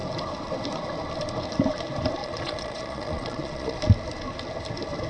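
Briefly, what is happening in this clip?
Scuba regulator breathing underwater.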